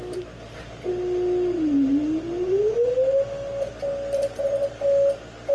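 Keyed Morse code (CW) note of a homebrew twin-4CX250B linear amplifier on 10 meters, heard as a steady beat tone from a monitoring receiver: dashes and dots at a low pitch, then the pitch dips and glides up about halfway through and the keying goes on at a higher pitch. The note is clean, without the buzz that a parasitic oscillation had caused before new brass parasitic chokes were fitted.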